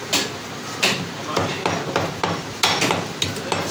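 Heavy meat cleaver chopping mutton on a thick wooden chopping block: a quick run of irregular, sharp chops.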